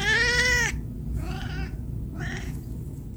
Sound effects > Animals
ANMLCat-Samsung Galaxy Smartphone, MCU Meowing, X3 Nicholas Judy TDC
A cat meowing three times.